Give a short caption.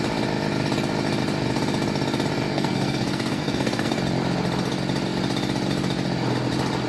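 Freshly rebuilt 43 cc two-stroke single-cylinder engine running on a test stand, its speed wavering up and down a few times.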